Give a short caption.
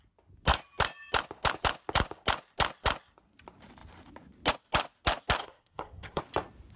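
Pistol shots fired in fast pairs and strings, with short pauses between groups as the shooter moves between firing positions.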